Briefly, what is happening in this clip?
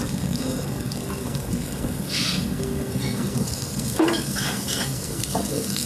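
Yakitori chicken skewers sizzling steadily on a wire grill over binchotan charcoal, with a few sharp clicks.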